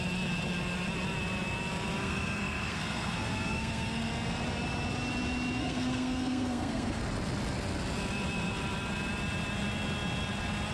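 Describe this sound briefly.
IAME KA100 single-speed two-stroke kart engine heard onboard at racing speed. It climbs slowly in pitch along the straights and drops sharply each time the driver lifts and brakes for a corner, several times over.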